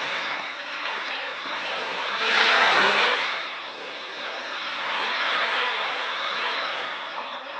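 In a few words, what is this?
ocean waves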